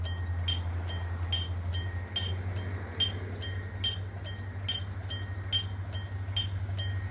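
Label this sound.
crossing bell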